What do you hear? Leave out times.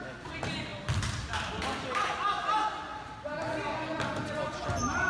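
Basketball bouncing on a gym floor.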